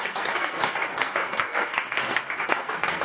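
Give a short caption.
Audience applauding a finished bertso verse.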